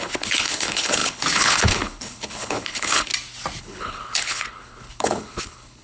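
Thin plastic bag crinkling and rustling as a pistol is pulled out of it, then a few sharp clicks and knocks near the end as the pistol is handled, one with a dull thud.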